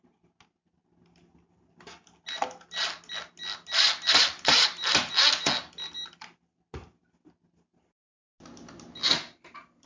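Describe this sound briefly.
Ridgid cordless driver sinking screws into the wooden panels of a foosball table, in three bursts of fast, even pulsing with a motor whine.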